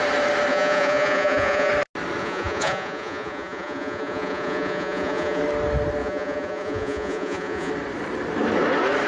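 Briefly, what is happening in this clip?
Geminis GE 650 gap-bed centre lathe running under power: a steady whine from the geared headstock over a busy mechanical rattle.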